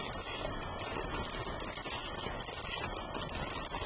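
Foil baseball card pack wrappers and cards being handled: irregular crinkling and rustling.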